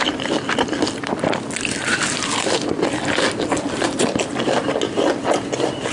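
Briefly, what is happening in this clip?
Close-miked chewing and biting of a lettuce wrap filled with grilled tilapia. The crisp lettuce crunches in quick, irregular runs of small clicks.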